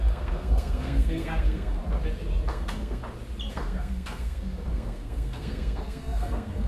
soundmap nrw: social ambiences/ listen to the people - in & outdoor nearfield recordings, listen to the people
8 July, 16:44